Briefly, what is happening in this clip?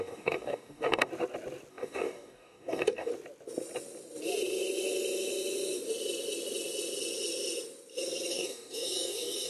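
Small wireless underwater ROV at work.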